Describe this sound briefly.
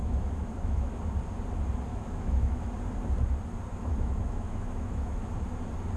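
Steady low rumble of tyre and wind noise inside the cab of a 2020 GMC Sierra 1500 AT4 pickup cruising at highway speed.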